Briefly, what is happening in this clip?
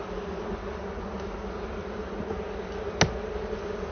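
Steady hum of a honeybee colony buzzing in an opened hive.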